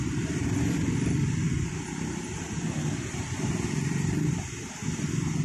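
Many small motorcycle and scooter engines running and pulling away together, rising and falling as traffic moves over the crossing.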